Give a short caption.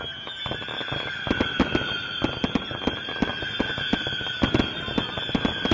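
Fireworks fountains and comets firing in a dense run of sharp bangs and crackles over two steady high whistles.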